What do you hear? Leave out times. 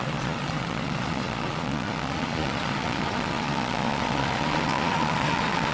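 Background road traffic.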